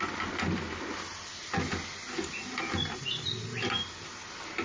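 Chips deep-frying in a pot of hot oil, sizzling steadily, with metallic clinks and rattles of the wire fry basket against the stainless pot as the basket is lifted out of the oil to drain.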